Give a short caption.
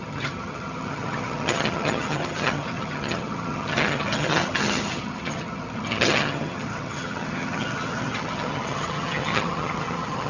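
JCB 3DX backhoe loader's Kirloskar diesel engine running steadily under load while the backhoe digs, its note rising in brief bursts several times as the hydraulics work. Occasional knocks come from the bucket working the soil.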